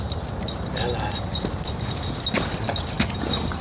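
Boxer dogs' paws and a person's footsteps on dry grass and leaves: irregular rustling and crunching footfalls with many small sharp clicks.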